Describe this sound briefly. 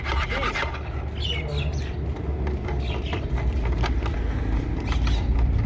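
Steel hand tool scraping and rasping against the steel face of a tractor clutch release bearing in quick, short strokes, with a few brief squeals. The tool is working at the ridge worn into the bearing by the clutch finger bolts.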